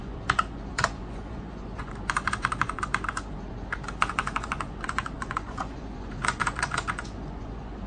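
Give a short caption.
Typing on an Ajazz K870T mechanical keyboard.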